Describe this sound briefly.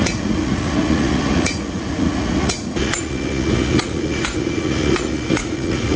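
Hand hammer striking red-hot steel on an anvil, forging the wavy blade of a kris dagger.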